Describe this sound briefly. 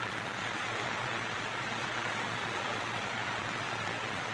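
Heavy rain falling steadily, an even, unbroken hiss with no let-up.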